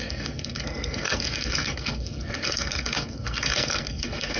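Thin clear plastic sleeves of nail sticker sheets crinkling in irregular crackles as they are handled and opened, starting about a second in.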